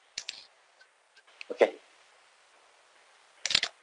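A few sharp clicks of a computer mouse and keys being worked: a pair just after the start, a couple more in the middle, and a quick cluster near the end.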